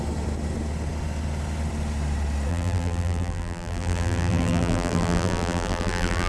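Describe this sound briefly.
A sport motorcycle's engine idling steadily.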